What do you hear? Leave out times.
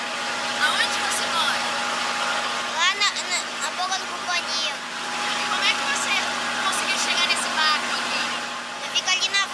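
Steady drone of a passenger riverboat's engine, with people's voices calling out over it now and then.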